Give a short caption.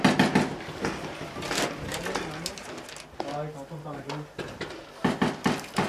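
Paintball players' voices, muffled and partly shouted, with sharp pops of paintball markers firing, some in fast strings.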